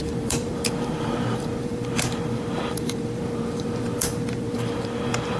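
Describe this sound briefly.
A lock pick and tension tool clicking and scraping inside an old brass padlock's keyway as the pins are searched for: a handful of small, sharp metallic clicks at uneven spacing.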